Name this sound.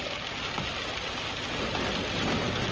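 rain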